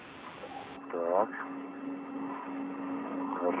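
Spacewalk air-to-ground radio loop: a thin hiss with a steady low hum from about a second in, a brief faint voice, and a man starting to speak near the end.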